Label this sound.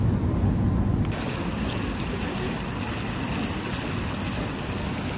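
fountain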